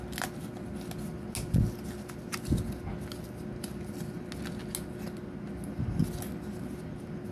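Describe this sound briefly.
Stiff printed cardstock being folded and handled.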